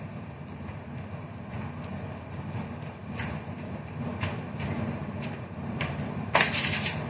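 Hands handling cardstock as a die-cut paper frame is set onto a card front and pressed down, giving faint rustling and a few light taps, with a louder brushing scuff of palms over the paper near the end.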